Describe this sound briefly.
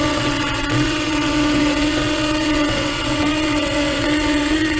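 Small electric motor of a model cable car drive humming steadily, one slightly wavering tone with overtones above it.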